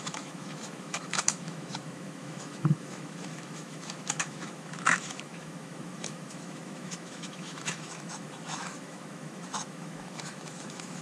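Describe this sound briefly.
Scattered small plastic clicks and taps from handling a DJI Mini 2 drone, its arms and propellers being moved by hand, over a faint steady hiss.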